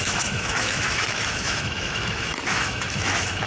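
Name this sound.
catcher's mitt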